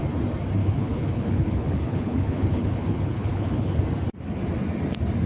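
Steady road and engine noise inside a moving car's cabin at highway speed, with a low hum. The sound drops out for a moment about three and a half seconds in.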